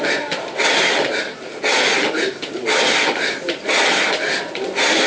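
A man breathing hard during Bulgarian bag spins, a forceful hissing breath about once half a second in time with the swings.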